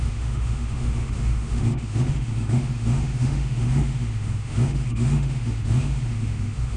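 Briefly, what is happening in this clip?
1965 Ford Falcon engine running on its first start, a steady loud idle.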